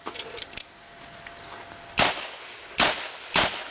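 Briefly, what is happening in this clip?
Revolver fired in a quick string of six shots.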